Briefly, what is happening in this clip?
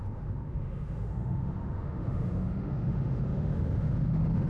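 Inside the cabin of a Tesla Model S Plaid on a hard drag-strip pass.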